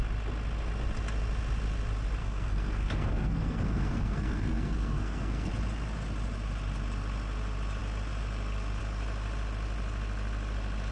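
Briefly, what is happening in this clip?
Case IH Farmall 45A compact tractor's diesel engine running steadily, growing louder in three stretches as the tractor moves and works its front loader. A few sharp knocks come through in between.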